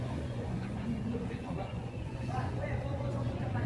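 A steady low engine-like drone, with faint voices in the background.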